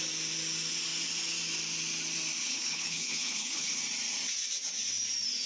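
Semi truck's diesel engine running hard under heavy load as it drags a pulling sled, a loud steady drone with a strong hiss. About four seconds in, the engine note drops away and a high whine falls steadily in pitch as the truck lets off at the end of its pull.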